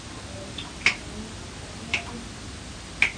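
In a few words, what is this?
finger snap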